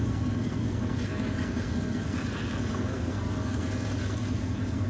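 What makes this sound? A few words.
diesel locomotive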